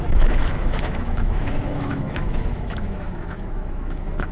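Mercedes-Benz Citaro city bus running, a deep rumble with a few sharp knocks and rattles, easing off over the second half.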